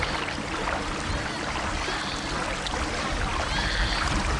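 Steady outdoor background noise of wind rumbling on the microphone and choppy lake water, with no distinct events.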